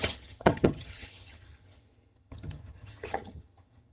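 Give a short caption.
Plastic shrink wrap being torn and crinkled off a sealed trading-card box, with a few hard knocks as the box is handled on the table.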